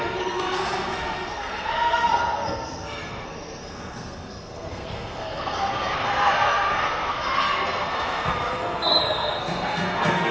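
Basketball being dribbled on a hardwood gym court during live play, with players and spectators calling out, all echoing in the large hall.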